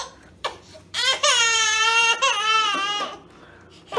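Baby crying: a short cry at the start, then one long wail from about a second in that lasts about two seconds.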